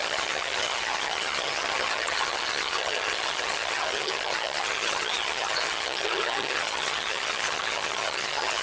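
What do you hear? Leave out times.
Shallow gravel brook rippling and trickling steadily.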